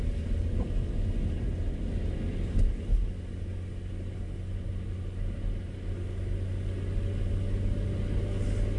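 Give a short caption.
A car driving on a snowy road, its engine and road noise running steadily.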